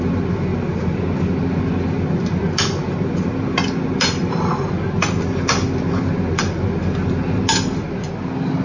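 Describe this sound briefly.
Metal spoon scraping and clinking against a ceramic plate as sliced onions are mixed with spice powder, in scattered short clicks.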